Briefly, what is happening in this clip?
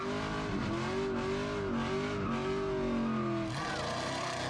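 LS V8 drift car revving hard through a drift.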